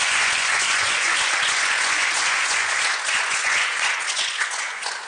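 Audience applauding, thinning out and dying down near the end.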